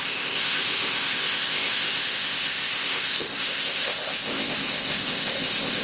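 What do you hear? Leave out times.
Compressed-air spray gun hissing steadily as it sprays rinse water over a freshly spray-chromed fender, the water stage of the chrome process.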